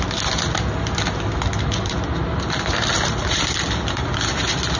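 Small plastic bags of diamond-painting drills being handled: crinkling plastic with many small, irregular clicks.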